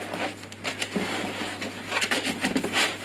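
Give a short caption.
Cardboard box flaps and white foam packing inserts rubbing, crackling and scraping as they are handled and pulled apart.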